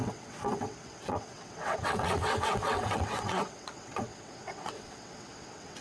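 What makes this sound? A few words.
hand saw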